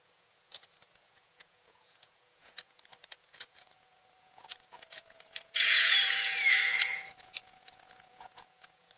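Small plastic clicks and taps from a toy pony figure being handled and fitted into its plastic wing accessory, with a louder rustle of plastic lasting about a second and a half about five and a half seconds in.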